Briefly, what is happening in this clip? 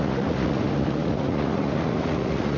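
Snowmobile engine running hard along a trail.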